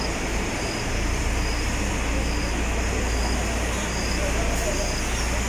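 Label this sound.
insect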